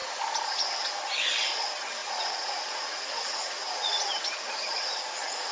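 Natural bush ambience: a steady high insect trill with a lower pulsing chorus underneath, and short bird chirps and calls over it. A brief rasping hiss about one and a half seconds in.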